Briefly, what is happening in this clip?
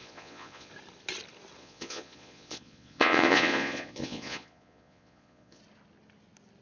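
Marinated chicken deep-frying in hot sunflower oil in a pan, heard as bursts of sizzling.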